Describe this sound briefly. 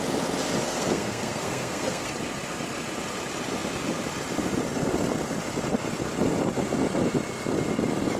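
Strong wind buffeting the microphone of a moving motorcycle, a loud steady rumble with a constant flutter, the motorcycle engine running underneath.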